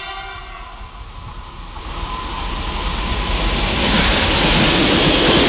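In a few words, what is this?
freight train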